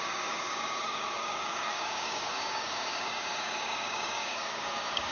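Electric heat gun on its low setting, running steadily: an even rush of blown air with a faint steady whine from its motor. It is being used to shrink heat-shrink tubing over soldered wire connections.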